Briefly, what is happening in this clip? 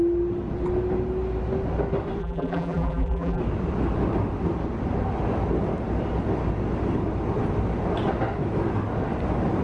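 Inside a Keikyu New 1000 series (1300 subseries) electric train: the Toyo IGBT-VVVF inverter and traction motors whine in rising tones as the train accelerates away from a station.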